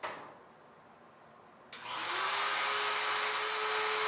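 A sharp knock, then about two seconds in a shop vacuum switches on at full power with its enclosure lid cracked open: a whine that rises briefly as the motor spins up, then a loud steady rush of air.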